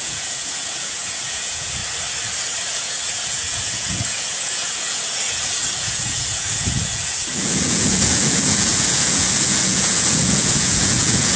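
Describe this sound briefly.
Heavy thunderstorm downpour with gusting wind.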